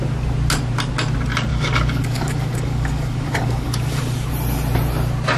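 Small irregular clicks and taps of metal and plastic as thumb screws are turned by hand to fasten a liquid-cooler pump's AM4 mounting bracket onto the CPU socket, with a short rustle near the end. A steady low hum runs underneath.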